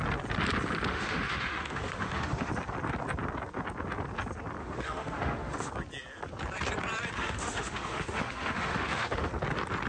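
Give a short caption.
Wind buffeting a phone's microphone aboard a small inflatable boat moving through choppy sea, with water rushing and splashing along the hull. The noise rises and falls in gusts.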